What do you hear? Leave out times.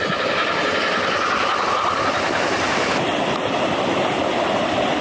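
O gauge model A4 pacific locomotive and its express coaches running past on garden track.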